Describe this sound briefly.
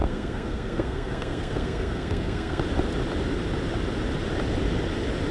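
Sea surf washing against a rocky shore, a steady rushing noise mixed with wind on the microphone, with a few faint clicks.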